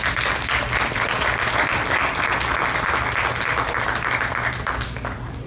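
Small audience applauding, with individual claps standing out, dying away about five seconds in.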